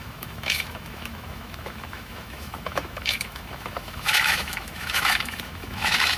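Small stones rattling into and inside a bamboo tube as a filter layer is loaded: a few faint trickles, then three short, louder rattles about a second apart near the end.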